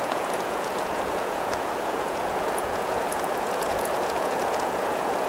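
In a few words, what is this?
locomotive horn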